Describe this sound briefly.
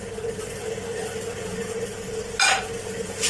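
Knocks and scrapes on a non-stick pot as cooked basmati rice is emptied out of it onto a serving plate.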